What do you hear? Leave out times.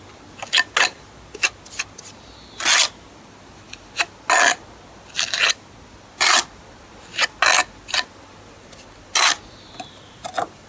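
Steel trowel scraping mortar off a hawk and working it into the brick joints.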